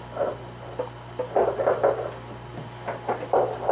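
Laser engraving machine switched on: a steady low hum under a string of short, irregular mechanical clicks and knocks that grow busier in the second half.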